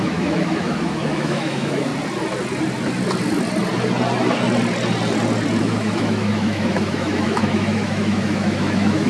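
An engine idling steadily, a low even hum with a few faint clicks over it.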